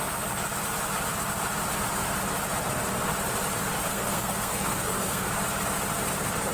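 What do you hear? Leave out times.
Motorized corn sheller and the engine driving it, running loudly and steadily while corn cobs are fed into its hopper.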